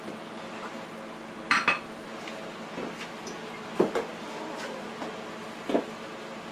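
Kitchen dishes and utensils clattering and knocking: a sharp metallic clatter about one and a half seconds in, then duller knocks about three and a half and five and a half seconds in, over a steady background hum.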